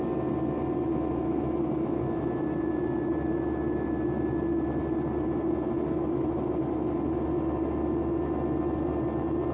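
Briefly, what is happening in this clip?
Boeing 737 jet engines heard from inside the passenger cabin: a steady, loud drone with several whining tones layered over it. The tones sink slightly in pitch over the stretch.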